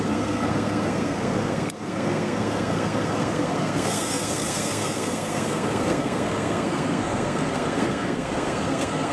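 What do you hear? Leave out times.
Budd R32 subway car heard from its front window: a steady, loud drone of running equipment with a few held tones.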